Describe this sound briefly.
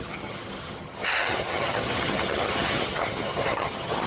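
Bedding and nightclothes rustling as someone moves about and settles in a bed, with small knocks.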